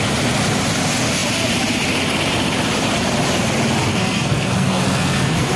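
Vehicle engines running steadily under a loud hiss of rushing, splashing water as traffic drives through floodwater over a road.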